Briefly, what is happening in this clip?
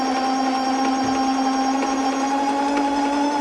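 Electric motor and gears of a toy RC 6x6 army truck whining steadily at one pitch.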